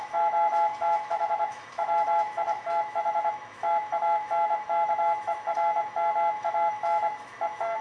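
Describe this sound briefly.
Radio telegraphy tones from the station's receivers, keyed on and off in an irregular, Morse-like rhythm.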